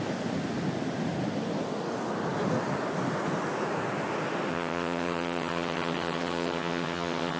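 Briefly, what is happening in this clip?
Ocean surf breaking and washing up the sand shore, a steady rush of water, with wind on the microphone.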